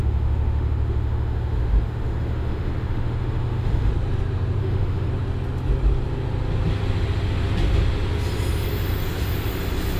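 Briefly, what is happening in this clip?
Cabin sound of a JR Shikoku 1500 series diesel railcar accelerating: its Komatsu SA6D140HE-2 common-rail diesel engine pulls under power with a steady low rumble, over the noise of the wheels on the rails.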